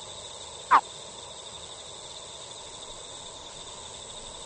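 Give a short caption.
Steady high-pitched insect chorus, cricket-like.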